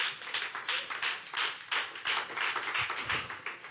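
Steady rhythmic hand clapping, about three claps a second, stopping shortly before the end.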